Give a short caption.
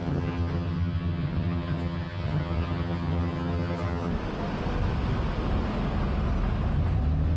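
Street traffic: a motor vehicle's engine runs close by.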